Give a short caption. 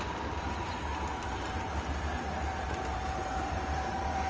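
Battery-powered model diesel locomotives running a double-stack freight train on a garden railroad. The sound is a steady running hum of the locomotives and their rolling stock on the track, with a steady mid-pitched tone and a low rumble underneath.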